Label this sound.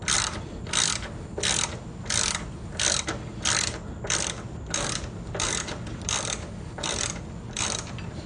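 ratchet wrench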